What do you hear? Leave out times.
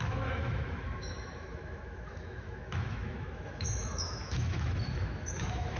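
Basketball being dribbled on a hardwood gym floor, repeated thuds with short high squeaks of sneakers on the court and players' indistinct voices.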